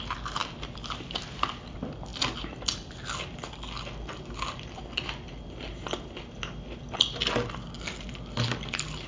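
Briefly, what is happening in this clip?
A person chewing and biting fast food, mukbang-style: a steady run of small mouth clicks and smacks.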